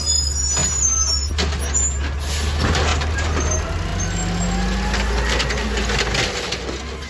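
Garbage truck's diesel engine running close by, its pitch rising about four seconds in, with scattered metallic clanks and a few high squeaks near the start.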